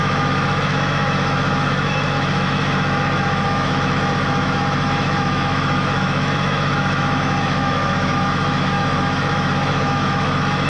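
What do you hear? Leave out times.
Tractor engine running steadily while pulling a three-point mounted moldboard plow through the soil.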